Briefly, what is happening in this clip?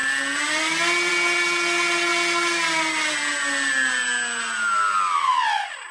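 Electric sailplane's motor and folding propeller run up on the transmitter throttle with a high steady whine, rising in pitch, holding.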